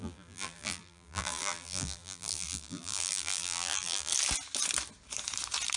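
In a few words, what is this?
card pack wrapper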